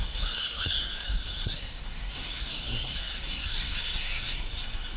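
Radio-controlled buggy's motor whining, its pitch rising and falling with the throttle as it drives up a gravel pile. A few low thumps come through underneath.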